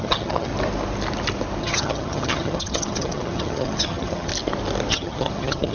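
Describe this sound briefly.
Spicy chicken feet being bitten and chewed, with wet mouth sounds and frequent sharp crackling clicks as skin and cartilage are pulled from the small bones.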